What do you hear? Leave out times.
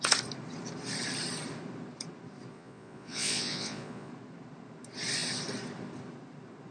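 Pages of a handmade picture book being turned one after another.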